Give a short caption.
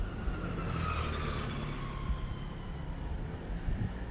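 Road traffic.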